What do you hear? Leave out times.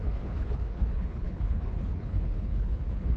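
Steady low rumble of background noise in a large warehouse-style store, with no distinct events standing out.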